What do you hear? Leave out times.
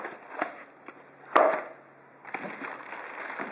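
Plastic packaging crinkling and cardboard rustling as wrapped parts are handled and lifted out of a shipping box, irregular throughout.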